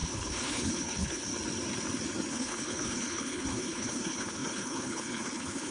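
Lightweight screw-on canister gas stove burning steadily under a pot of water at a full boil, a constant burner hiss mixed with the bubbling of the water.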